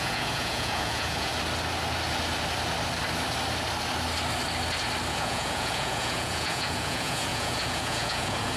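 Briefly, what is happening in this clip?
Mobile trommel gold wash plant running: a steady, loud din of heavy machinery with no pauses.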